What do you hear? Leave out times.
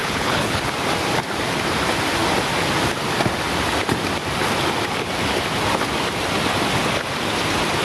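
Steady rushing noise, loud and even throughout, with a few brief rustles as banana leaves are handled.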